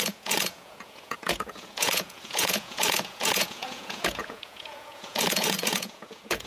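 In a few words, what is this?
airsoft gun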